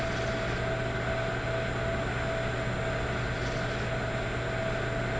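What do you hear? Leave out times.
Electric fireplace running.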